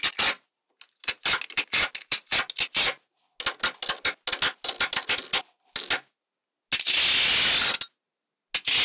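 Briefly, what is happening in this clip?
Small magnetic balls clicking and snapping together as strips and chains of them are laid onto a slab of balls. The clicks come in quick clusters with short gaps, and a few longer stretches of rapid clattering.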